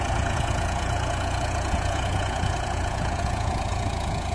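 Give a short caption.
Sonalika tractor's diesel engine running steadily.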